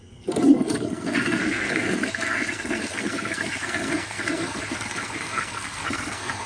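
1937 Standard Madbrook toilet flushing. It starts suddenly about half a second in with a few clicks as the tank handle is worked, then a steady rush of water swirls down through the bowl.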